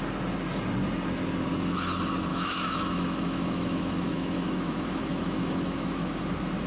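Toyota Tacoma's 3.5-litre V6 idling steadily, with two short scratchy rustles about two seconds in.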